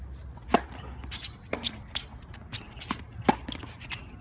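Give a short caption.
Tennis rally on a hard court.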